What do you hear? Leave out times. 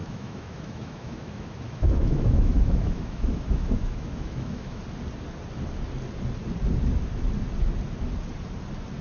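Heavy rain falling steadily, with thunder.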